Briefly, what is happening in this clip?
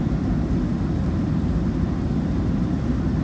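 Cabin noise in a Boeing 737-700 taxiing, heard from a window seat aft of the wing: a steady low rumble from the CFM56-7B engines at taxi power, with no spool-up.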